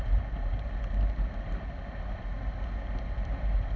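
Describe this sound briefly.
KTM 390 Adventure's single-cylinder engine running under way, with wind buffeting the microphone.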